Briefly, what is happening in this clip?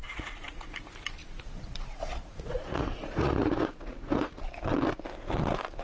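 A mouth chewing colored crushed ice.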